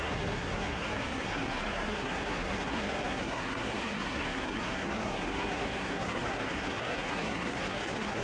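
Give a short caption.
Steady rushing hiss heard inside a car moving on a rain-wet road, with tyres on wet asphalt and rain.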